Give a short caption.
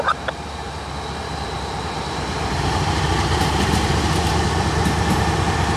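Steady low rumble of a diesel freight locomotive running.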